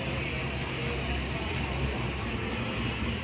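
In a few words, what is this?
car engine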